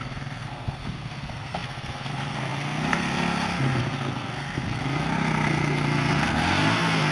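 Motorcycle engine running at low revs as the bike rides through a shallow river ford, its note rising and falling with the throttle and growing louder as it comes closer, with water splashing at the wheels. Near the end the revs rise as it climbs out onto the bank.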